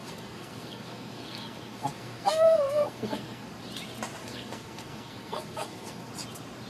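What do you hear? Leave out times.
Shih Tzu whining, eager to get at a cat.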